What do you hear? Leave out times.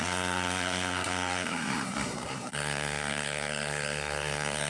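Small four-stroke motorcycle engines revved hard.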